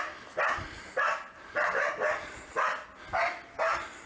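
A dog barking repeatedly and loudly, about two barks a second.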